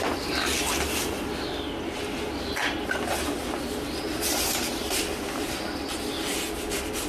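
A fabric backpack leaf-collection bag with hose being handled and put on: rustling fabric and straps, with scattered clicks and one sharp click a little under three seconds in.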